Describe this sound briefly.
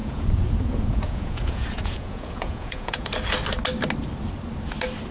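Sharp clicks of a 20-gauge shotgun being handled and loaded with a slug.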